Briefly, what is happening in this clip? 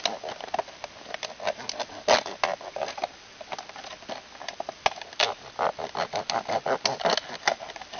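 Thin plastic packaging crackling and crinkling as it is cut with a pocket knife and pulled apart.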